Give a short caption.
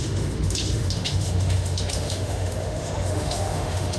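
Handheld shower head spraying a steady stream of water, splashing and dripping onto a baby monkey and a plastic stool in a small tiled bathroom.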